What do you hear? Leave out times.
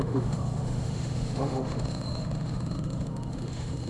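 Small boat motor running steadily with a low drone as the inflatable boat moves along slowly.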